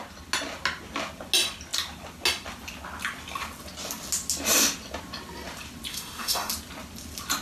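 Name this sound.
cutlery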